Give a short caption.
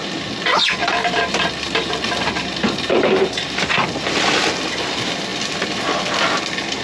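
Eggs frying in a pan on a Coleman two-burner propane stove: a steady sizzle with faint crackles.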